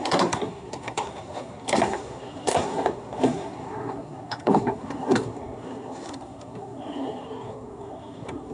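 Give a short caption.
Hand-tool work on an air handler's sheet-metal cabinet while an electric heater kit is fitted: scattered clicks, knocks and scraping of metal parts and screws.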